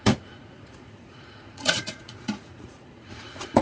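Sharp clicks and knocks of things being handled in a cardboard box of cloth napkins, glassware and a plastic bottle: one knock just after the start, a small cluster about halfway, and two more near the end, with soft rustling between.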